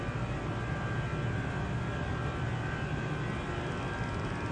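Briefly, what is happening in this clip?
Steady low machinery hum of a large factory building, a constant drone with several steady tones above it that does not change.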